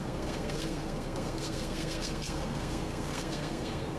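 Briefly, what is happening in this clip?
Soft, scattered clicks and wet handling sounds of a knife working along the seams of a beef chuck roll as hands pull the meat apart, over a steady faint hum.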